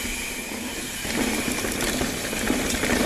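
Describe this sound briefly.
Ibis Ripley 29er mountain bike rolling over a rough dirt trail.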